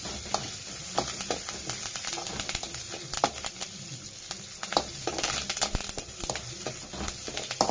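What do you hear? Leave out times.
Chopped shallots, dried red chillies and curry leaves sizzling in hot oil in a metal pan, with a steel spoon scraping and clicking against the pan as it stirs: the tempering (thalippu) for a kuzhambu.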